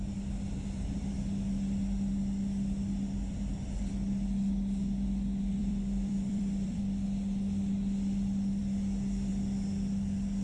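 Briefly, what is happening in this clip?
Paint spray booth running with a steady low hum from its air fans.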